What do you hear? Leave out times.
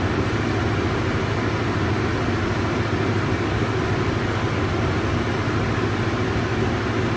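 Steady rushing hum of a kitchen stove setup while a curry cooks, with a few light clinks of a utensil against a pot or dish.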